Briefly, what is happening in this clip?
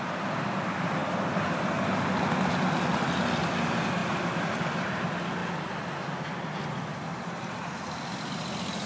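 Road traffic passing.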